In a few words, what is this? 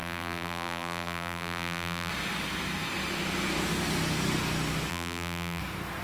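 hum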